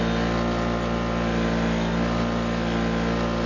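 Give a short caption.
Electric wire wheel spinning with a rusty steel bolt held against it, brushing the rust off: a steady motor hum under an even scouring hiss.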